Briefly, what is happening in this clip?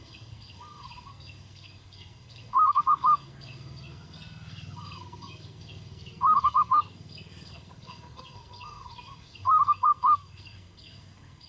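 Female zebra dove cooing.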